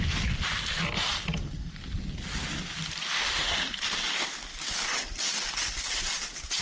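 Footsteps crunching through dry fallen leaves and dirt as someone walks, in irregular steps with a longer scuff about halfway.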